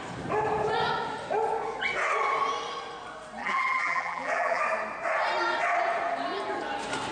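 Miniature schnauzer barking in a rapid series of high, drawn-out yips while running, mixed with a handler's shouted cues.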